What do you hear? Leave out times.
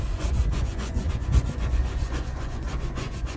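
Felt-edged squeegee scraping in quick, repeated strokes over the transfer tape of a vinyl side stripe, pressing the decal onto a car's door panel.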